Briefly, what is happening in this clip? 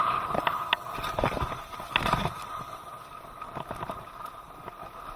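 Mountain bike riding fast down a dirt and gravel trail.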